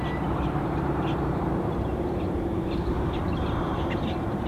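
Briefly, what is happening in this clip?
Steady outdoor wind and water noise on an open lake.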